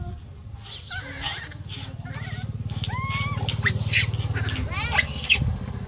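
Baby monkey crying with a series of high-pitched squeals that sweep sharply up and down, loudest about four and five and a half seconds in, over a low buzzing hum. The sound cuts off suddenly near the end.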